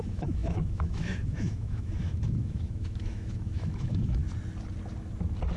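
Wind buffeting the microphone, a steady low rumble, with scattered short knocks and rustles.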